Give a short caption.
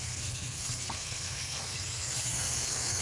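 Garden hose spray nozzle shooting a steady jet of water, a continuous hiss.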